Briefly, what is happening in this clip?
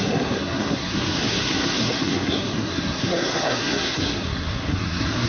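Double-stack intermodal train's loaded well cars rolling past: a steady rumble and rattle of steel wheels on rail, with a faint high squeal from the wheels.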